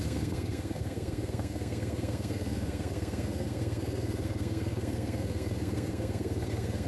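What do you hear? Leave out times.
ATV quad-bike engine running at a steady cruising speed, a continuous low engine hum that holds level.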